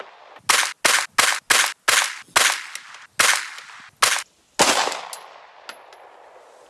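A string of about ten 9mm Glock pistol shots, fired from a rest, with an aftermarket Alpha Wolf barrel. They come at an uneven pace over about four seconds, each report trailing off in a short ring, and stop about four and a half seconds in.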